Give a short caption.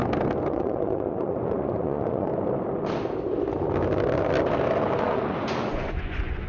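Missile launch.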